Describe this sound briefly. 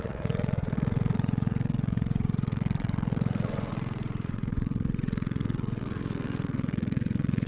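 Single-cylinder 196cc Honda-clone engine of a mini bike running as the bike is ridden.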